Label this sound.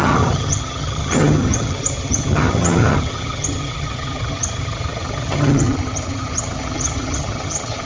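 truck engine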